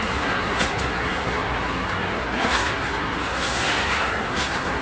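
Steady background hiss and hum with a few brief knocks and scrapes, about a second in, again near the middle and around four seconds in, from flat-pack desk parts being handled and pulled out of a car's back seat.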